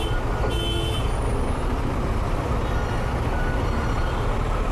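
Slow-moving city traffic: the steady low rumble of a KTM Duke 390's single-cylinder engine at crawling speed, mixed with a truck's engine running alongside. A couple of short horn toots sound in the first second or so.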